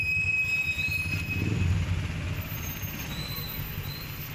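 Street traffic on a wet road: engines of passing cars and motorcycles running with a low hum and tyre hiss. A thin high whine carries on into the first two seconds and then stops.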